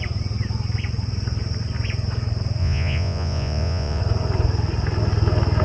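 Small motorcycle approaching, its engine pulsing and growing steadily louder, over a steady high insect drone with a few short high chirps in the first half.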